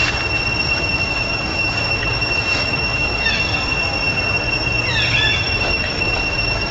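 Outdoor ambience of insects droning steadily at a few fixed high pitches, with a few short high chirps about three and four and a half seconds in.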